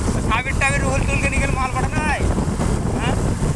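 Loud, steady wind noise on the microphone of a moving motorcycle, with the bike's engine running underneath.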